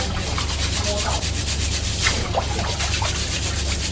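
Hands gently rubbing wet rice grains against each other in a metal bowl, a gritty swishing with a stronger stroke near the start and another about halfway. This is the washing stage that polishes the grains without force so they don't crack. A low steady hum runs underneath.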